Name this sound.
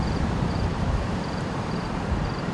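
street traffic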